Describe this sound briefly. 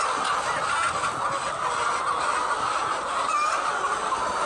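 A large flock of laying hens calling over one another in a dense, steady din.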